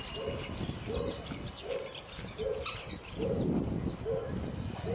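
Wetland bird chorus: many short high chirps and quick slurred whistles from small birds, over a low note repeated about three times every two seconds.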